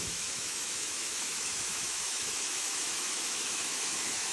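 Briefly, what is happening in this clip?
Steady rushing of fast-flowing mountain water, a waterfall or torrent, as an unbroken hiss-like wash.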